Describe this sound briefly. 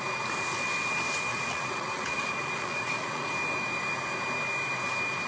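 Regenerative ring blower running steadily with a constant whine, supplying suction through a hose to the head of a semi-automatic flat-bottle labeling machine.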